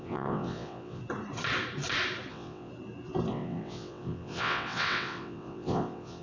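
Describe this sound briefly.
Knife slicing through a crisp apple.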